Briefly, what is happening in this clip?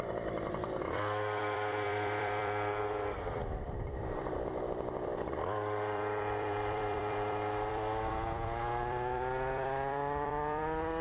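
Goped GTR scooter's two-stroke engine. It idles with a brief rough burst of revs.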